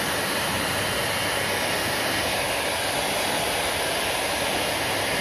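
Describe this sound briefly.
Handheld hair dryer running steadily on wet hair, a constant rushing blow of air.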